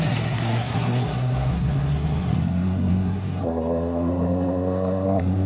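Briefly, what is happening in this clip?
A run of performance cars accelerating hard away from a roundabout one after another, engines revving up through the gears, among them a Ford Mustang and a turbocharged Mitsubishi Lancer Evolution.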